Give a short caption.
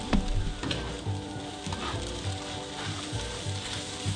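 Egg omelette with bread pieces sizzling as it fries in a nonstick pan.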